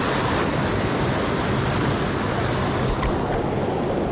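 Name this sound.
ocean waves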